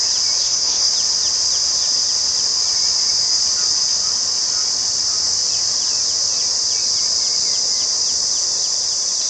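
Insects droning steadily in a high-pitched band, with short bird chirps repeating over it.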